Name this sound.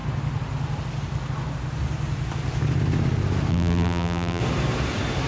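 vehicle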